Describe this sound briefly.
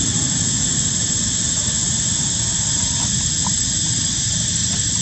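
A steady, high-pitched insect drone that never breaks, with a fainter band below it and a low rumble underneath, and a few faint ticks.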